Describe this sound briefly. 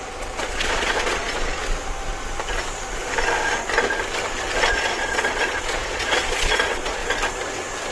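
Forestry machine's diesel engine running steadily under load, with irregular clatter and surges of noise from the working machine.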